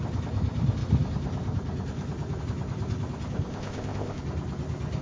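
Fishing boat's engine running steadily, its sound sitting low and even.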